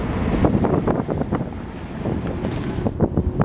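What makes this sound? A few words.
wind noise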